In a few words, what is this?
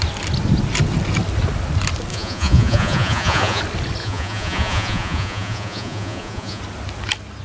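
waves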